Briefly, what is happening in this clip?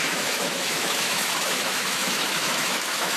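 Hailstorm: hail and heavy rain falling on lawn, street and parked cars, a dense steady hiss with scattered sharper ticks of stones hitting.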